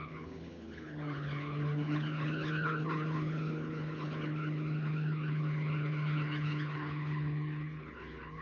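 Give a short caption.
Diesel pickup trucks doing burnouts: the engine is held at high revs while the rear tires spin and scrub on the pavement.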